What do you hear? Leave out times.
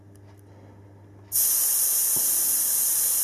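Air hissing out of a scooter tyre's valve as it is held open to deflate the tyre.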